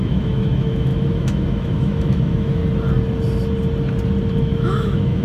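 Jet airliner cabin noise heard from a window seat: a steady low rumble of engines and airflow with a constant hum running through it.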